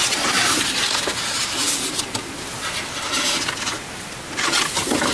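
Pages of a paperback book being opened and turned by hand: soft paper rustles, with a louder brush of paper about half a second in and again near the end.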